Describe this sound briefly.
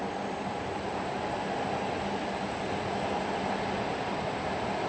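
E5-series shinkansen running in along the platform.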